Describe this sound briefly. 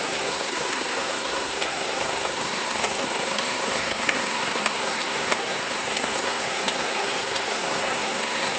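Electric hammer drill boring into rock, a steady rattling machine noise.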